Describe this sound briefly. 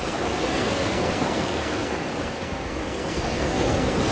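Gentle surf: small waves breaking and washing up a sandy beach, in two swells.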